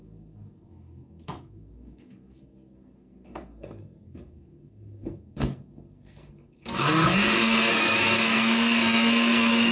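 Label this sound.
blender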